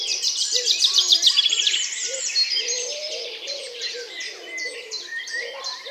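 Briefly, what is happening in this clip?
Chorus of birds chirping and singing.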